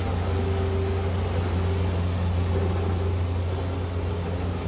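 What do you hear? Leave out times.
Kubota DC-70 combine harvester's diesel engine running steadily under load as it cuts and threshes standing rice.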